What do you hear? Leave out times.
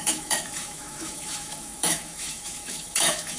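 Whole spices (cinnamon, cloves and fennel seeds) sizzling in coconut oil in a stainless steel pot. A spatula scrapes and knocks against the pan several times as they are stirred.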